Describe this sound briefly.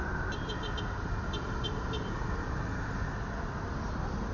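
Street traffic.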